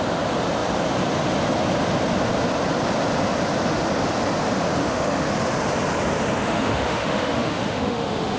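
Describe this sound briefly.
Sea surf breaking and washing up a sandy beach: a continuous rushing hiss that swells and eases with the waves.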